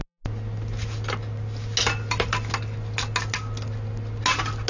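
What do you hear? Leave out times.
Metal utensils and dishes clinking and scraping: a metal spoon against a plate and a stainless steel bowl, and a metal pan being handled. The clinks are short and irregular, over a steady low hum.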